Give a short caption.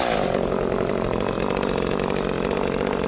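Two-stroke chainsaw cutting through dead plum wood, its engine pitch sagging under load and revving back up again and again.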